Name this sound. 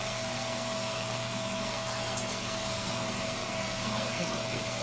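machine hum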